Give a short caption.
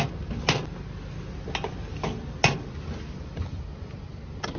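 Steady low rumble of a car running, heard from inside, with a series of sharp, irregular clicks and knocks over it.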